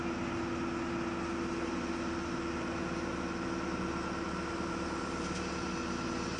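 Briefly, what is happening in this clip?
Engine of the crane or hoist holding the stone sculpture in its lifting sling, running steadily with an even, unchanging hum.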